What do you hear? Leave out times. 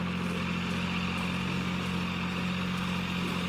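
Tractor engine driving a bush hog (rotary cutter) through brush, held at steady revs.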